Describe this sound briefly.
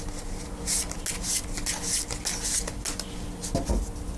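Tarot cards being handled.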